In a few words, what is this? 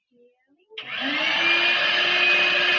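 vacuum cleaner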